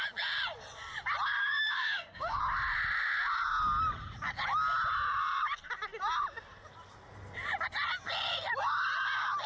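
Two young women screaming and laughing while riding a reverse-bungee slingshot ride: several long, high screams, which ease about five and a half seconds in and rise again near the end.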